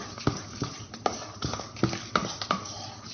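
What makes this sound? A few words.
spoon stirring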